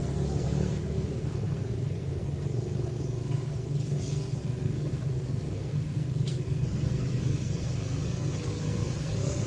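A motor running steadily at constant speed, a low engine rumble with a steady pitch, with a few faint clicks over it.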